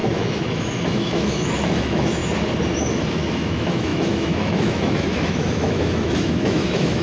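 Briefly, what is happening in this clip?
CAF electric metro train running into the platform: a steady rumble of wheels on rail.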